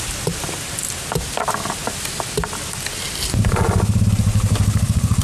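Small, sharp ticks of pomegranate arils and candied fruit bits dropping onto a tray, with a short rustling patter as a handful is scattered. About three seconds in, a low, rapidly pulsing engine sound starts abruptly and keeps running, louder than the ticks.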